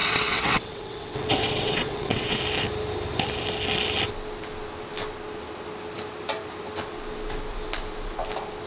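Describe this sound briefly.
A wooden table is tipped over onto a concrete floor with a single knock.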